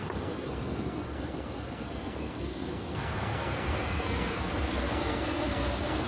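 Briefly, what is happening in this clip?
Fast stream water rushing steadily in white-water rapids over rocks and a broken concrete-and-timber structure in the streambed.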